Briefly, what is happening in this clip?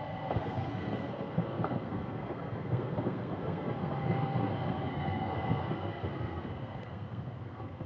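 An S-Bahn electric multiple unit passes close by on the rails.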